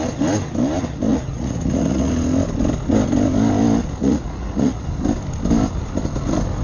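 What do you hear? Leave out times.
Enduro motorcycle engine being ridden hard off-road, revving up and down with constant throttle changes.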